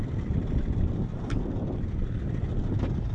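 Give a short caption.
Outboard motor running steadily at trolling speed, with wind buffeting the microphone.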